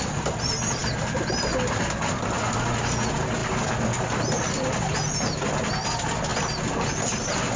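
Flock of pigeons feeding at a grain trough: many quick pecking clicks against a low cooing, with short high chirps repeating throughout.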